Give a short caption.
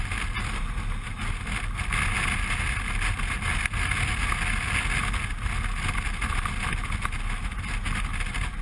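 Riding noise of a Suzuki V-Strom 650 motorcycle at road speed: a steady rush of wind over the camera microphone with the engine running underneath.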